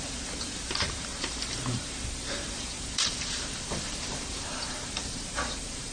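Scattered light clicks and taps from handling at the microscope and computer while the next glass slide is brought up, with one sharper click about halfway through.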